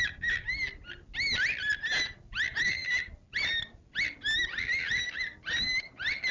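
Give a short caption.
Beluga whale vocalizing.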